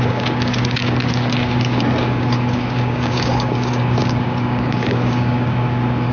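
Scattered light clicks and crackles of a small rainbow trout being handled in a landing net among dry brush, over a steady low hum.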